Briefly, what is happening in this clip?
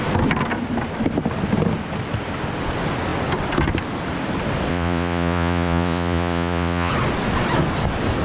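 Steady roar of a big glacial whitewater river running at high water, its rapids heard close from the bank.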